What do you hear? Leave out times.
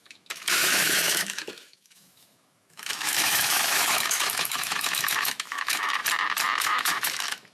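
LK150 plastic knitting machine's carriage pushed back and forth across the needle bed, knitting row after row.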